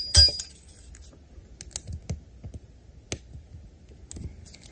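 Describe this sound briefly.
Light clicks and metallic taps as plastic Christmas tree clips are pushed out of the holes in an aluminum fan platform with a small screwdriver.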